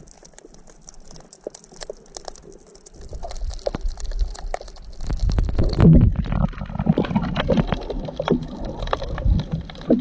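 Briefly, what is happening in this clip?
Underwater sound picked up by a camera over a rocky reef: scattered sharp clicks and crackles.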